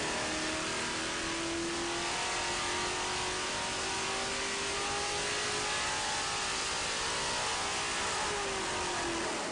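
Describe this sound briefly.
A 701 hp carbureted small-block Chevrolet 427 V8 running on an engine dyno. It is blipped a few times.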